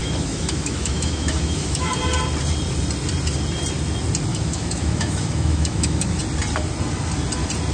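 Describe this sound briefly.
Metal spatulas scraping and clacking on a large flat iron griddle as chow mein noodles and vegetables are tossed and stirred, over a steady rumble of street traffic.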